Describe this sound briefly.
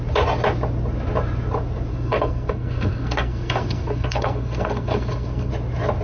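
Irregular clicks and light taps of a screwdriver and hand working at the wiring and conduit clamp on the sheet-metal top of an electric water heater, over a steady low hum.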